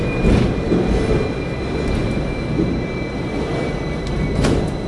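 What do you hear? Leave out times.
Hong Kong double-decker electric tram heard from on board, rumbling along its rails with clacks over the track and a thin high wheel squeal, growing quieter as it slows to a stop.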